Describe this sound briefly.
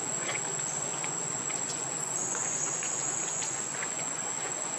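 Insects droning steadily at a high pitch, with scattered small ticks and rustles.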